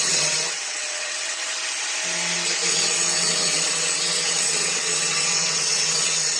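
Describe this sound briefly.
Handheld angle grinder running and grinding the steel of a machete blade to clean up its surface.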